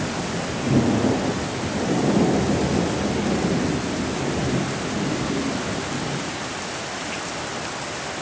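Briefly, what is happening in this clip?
Thunderstorm: heavy rain falling steadily.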